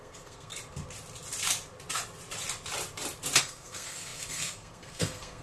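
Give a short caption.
Kitchen knife cutting a cucumber and vegetables on a cutting board: faint, irregular sharp taps and clicks with light handling clatter.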